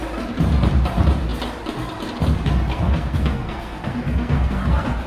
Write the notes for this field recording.
Parade on the island with marching bands. Recorded with binaural Soundman mics and Sony PCM-D100.